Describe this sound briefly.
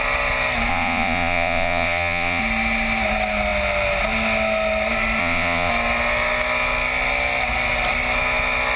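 Yamaha FZ1 inline-four motorcycle engine under way, its pitch rising and falling as the rider opens and eases the throttle through bends.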